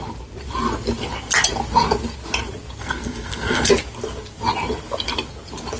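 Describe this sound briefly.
A man chewing a mouthful of goat meat and fish with okra soup, eaten by hand, at close range.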